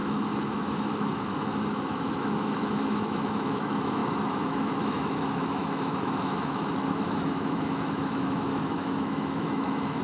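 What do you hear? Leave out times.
Case IH Axial-Flow combine harvester running under load while cutting oilseed rape: a steady engine drone with the whirr and rush of the header and threshing machinery.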